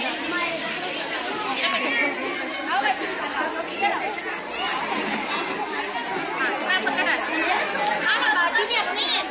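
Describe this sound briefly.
Crowd chatter: many overlapping voices of a small group of people talking at once.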